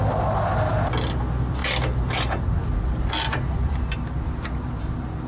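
A rough scraping noise as a chainsaw is set into an Alaskan chainsaw mill, then sharp metal clicks and clinks, a second or so apart, of a wrench working the mill's bar-clamp bolts.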